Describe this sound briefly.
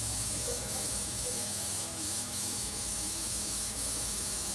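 Compressed-air spray gun hissing steadily as it sprays thinned Raptor bed liner onto a jetski hull.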